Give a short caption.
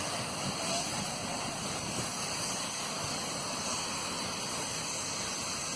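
Fire hose nozzle spraying a wide fan of water onto a burning hydrocarbon pool fire, a steady rushing hiss that does not let up.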